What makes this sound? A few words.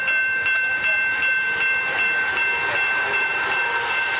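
train bell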